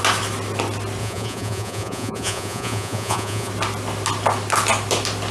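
A utensil scraping and clicking against a small container of crumbled feta cheese as it is scooped out and spooned onto salad plates: scattered short clicks and scrapes, a couple about half a second in and a quicker run near the end, the last one the sharpest.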